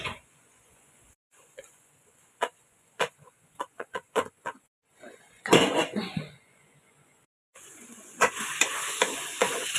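Light clicks of utensils on a metal pan, then a clatter about six seconds in as the steel lid goes onto the pan. From about eight seconds a steady sizzle of the simmering liver-and-vegetable stew, with a wooden spatula scraping and knocking against the pan as it is stirred.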